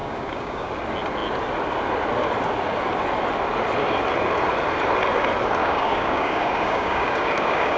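Steady running rumble of a model train, heard from a camera riding on one of its cars, growing gradually louder.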